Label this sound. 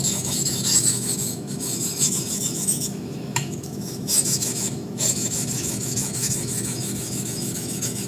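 knife sharpening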